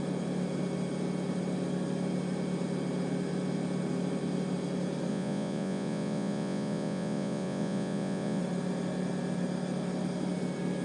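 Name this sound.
fire truck pump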